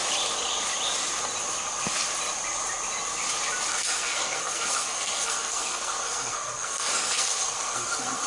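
Equatorial rainforest insect chorus: a steady high buzz with a lower humming band and a thin held tone joining about a third of the way in. It is broken by three short sharp clicks.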